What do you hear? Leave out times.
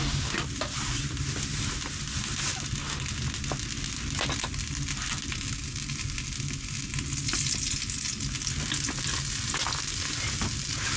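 Food sizzling in a pan on a wood stove while being stirred, with a few sharp clicks scattered through.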